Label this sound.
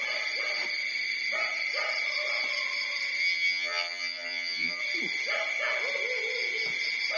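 puppy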